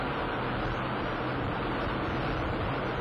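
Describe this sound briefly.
Outboard engines of a rigid inflatable lifeboat running at speed, under a heavy rush of wind and spray on the microphone as the boat crashes through waves.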